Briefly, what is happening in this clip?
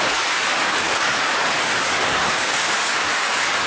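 Steady, loud rush of wind over a camera microphone in wingsuit flight, an even hiss that does not change.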